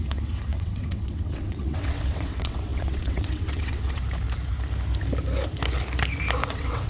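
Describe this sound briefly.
Hot oil sizzling in a wok as battered fried eggs are scooped out with a metal spatula, with sharp clicks and scrapes of the spatula against the pan.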